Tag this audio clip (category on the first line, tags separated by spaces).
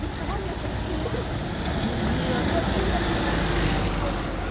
Soundscapes > Urban
bus transportation vehicle